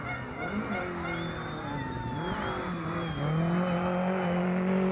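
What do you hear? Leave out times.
Rally cars driven hard through a tight asphalt corner, one after another: engines revving up and dropping repeatedly through gear changes and braking, with tyre squeal.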